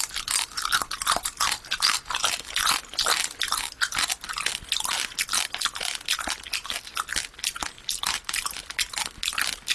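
Close-miked mouth noises of someone chewing a big mouthful of soy-sauce marinated ttak-saeu shrimp: wet chewing with quick, irregular crunches of the shell, several a second.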